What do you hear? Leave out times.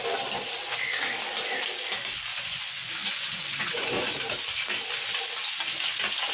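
Small puti fish deep-frying in a pan of hot oil: a steady sizzle with dense, continuous crackling.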